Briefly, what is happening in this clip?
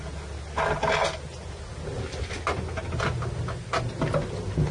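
A screwdriver turning screws out of the plastic case of an Antex 660-TC soldering station: scattered small clicks and taps of the screwdriver and fingers on the plastic housing.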